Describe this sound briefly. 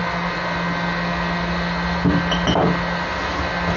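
Hammer blows on a long steel socket driving a press-fit bearing out of a motorcycle rear sprocket carrier hub.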